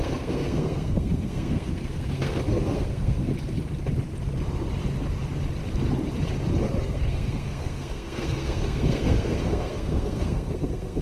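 Wind buffeting the microphone in a steady low rumble, with sea waves washing against the rocks below.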